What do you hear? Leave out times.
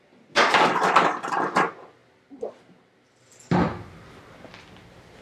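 A small hammer knocking on a piece of a wooden airplane kit.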